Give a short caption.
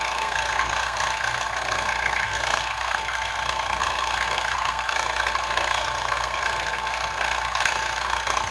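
Rotary vane vacuum pump running steadily as it evacuates a glass bottle lit by a flyback-driven plasma discharge, with a steady whine over the noise.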